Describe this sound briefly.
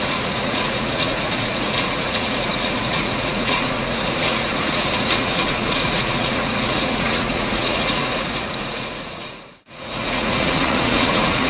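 Canning-line machinery running steadily, with frequent light clicks of empty tin cans moving along the conveyors.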